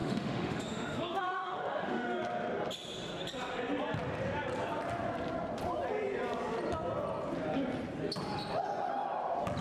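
Live sound of an indoor basketball game in a gymnasium: the ball bouncing on the court, with players' voices calling out, all echoing in the hall.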